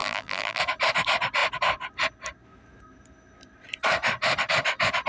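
A person imitating a Maltese dog's panting: quick, breathy pants about five a second, in two runs with a pause of about a second and a half between them.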